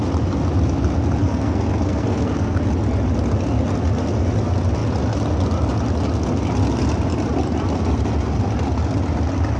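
A field of USAC Silver Crown open-wheel race cars running together around a dirt oval: a loud, steady, continuous blend of many engines.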